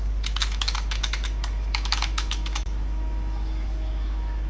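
Computer keyboard typing: a quick run of keystrokes lasting about two and a half seconds, then a couple of clicks near the end, over a steady low electrical hum.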